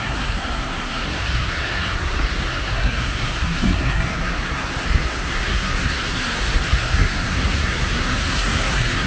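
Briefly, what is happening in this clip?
Steady hiss of heavy rain.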